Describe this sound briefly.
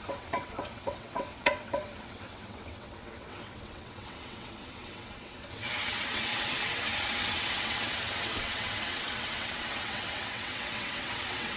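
A wooden spoon knocks and scrapes against a frying pan.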